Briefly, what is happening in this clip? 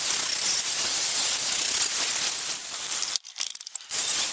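Angle grinder with an abrasive disc sanding the flat of a rusty steel cleaver blade, a steady grinding hiss.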